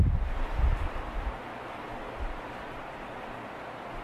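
A steady rushing, hiss-like noise with no pitch, with a low rumble in the first second and a half.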